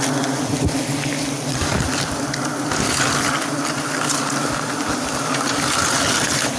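Steady low drone of a wild giant honey bee (odeng, Apis dorsata) colony buzzing in a mass on a tree trunk. Leaves rustle and there is handling noise, with a sharp click about half a second in.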